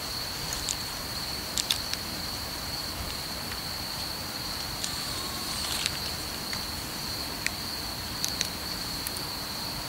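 Crickets trilling in a faint, steady, high-pitched chorus, with a few light clicks and ticks scattered through.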